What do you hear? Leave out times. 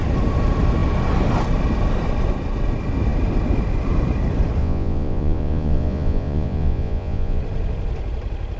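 Kawasaki Ninja 300 parallel-twin engine running under way, heard through heavy wind rush on the mount-camera microphone.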